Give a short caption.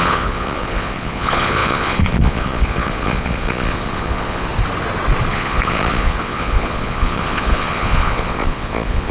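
Shallow surf water sloshing and splashing around the wader.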